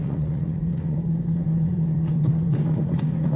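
Car engine idling, heard from inside the cabin as a steady low hum. A few faint knocks come near the end as the windshield wipers sweep.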